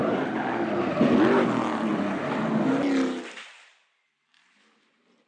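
Off-road race truck engine revving hard, its pitch rising and falling several times, then fading out about three and a half seconds in.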